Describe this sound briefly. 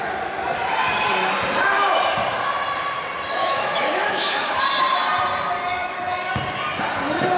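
Basketball game in a large gym: the ball bouncing on the court.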